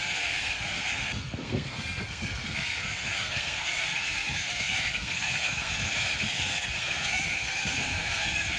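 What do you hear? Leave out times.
A huge flock of cockatoos screeching all at once, a dense, continuous din of overlapping calls with no single bird standing out.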